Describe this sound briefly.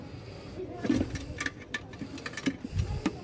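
Scattered clicks and light knocks of hands working loose the air filter housing on a Maruti 800 engine.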